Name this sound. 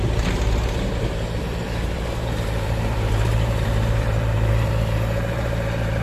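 diesel engine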